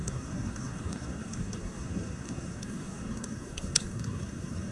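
Campfire of burning wood crackling, with scattered small pops and one sharper pop about three and a half seconds in, over a low rumble.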